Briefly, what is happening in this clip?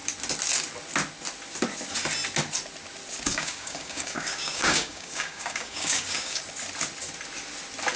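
Cardboard toy box being cut and pulled open by hand: an irregular run of sharp clicks, scrapes and crinkling cardboard.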